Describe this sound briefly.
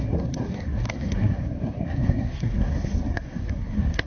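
Jetboil camping stove's gas burner running steadily, with wind rumbling on the microphone.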